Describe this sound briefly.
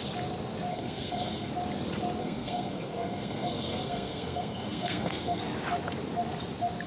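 A steady high drone of insects.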